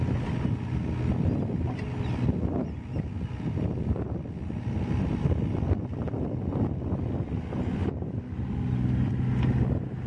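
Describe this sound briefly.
Yanmar VIO27-3 mini excavator's three-cylinder diesel engine running steadily while the machine digs, with gusts of wind rumbling on the microphone and drowning the engine note for long stretches.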